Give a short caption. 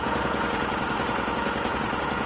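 River ferry's engine running steadily under way, an even drone with several steady tones.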